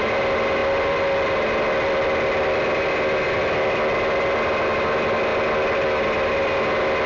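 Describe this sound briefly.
K&B .91 two-stroke glow engine spinning a Byrojet ducted fan, running loud and steady at one speed through its tuned pipe.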